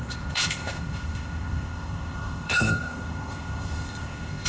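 Egg being cracked against the rim of a glass bowl: one sharp ringing glass clink a little past halfway, with lighter clicks of shell and bowl near the start and near the end, over a steady low room hum.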